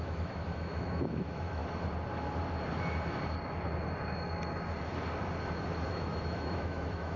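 A pair of EMD SD40-2 diesel locomotives, each with a 16-cylinder two-stroke engine, pulling a train under power as it approaches, with a steady low engine drone.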